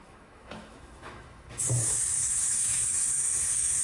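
Sink faucet turned on about two seconds in, then water running steadily into the basin. A few light knocks come before it.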